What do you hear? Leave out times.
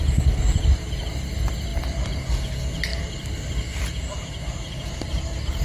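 Night insects such as crickets chirping steadily at several high pitches.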